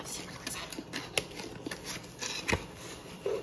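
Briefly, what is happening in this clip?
A cardboard gift box being handled and opened, with scattered knocks and scrapes of the cardboard.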